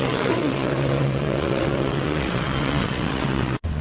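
Road traffic close by: a motor vehicle's engine hums steadily, its pitch rising briefly about half a second in, over the hiss of the street. The sound cuts off abruptly just before the end.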